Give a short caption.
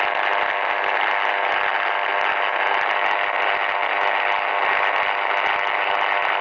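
Portable multiband radio's speaker giving out a steady rasping noise of interference instead of a station, which the uploader takes for jamming from a 5G base station.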